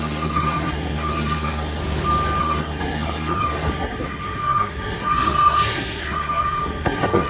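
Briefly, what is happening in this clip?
Flatbed tractor-trailer backing up.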